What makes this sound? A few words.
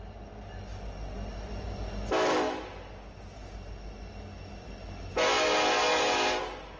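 train horn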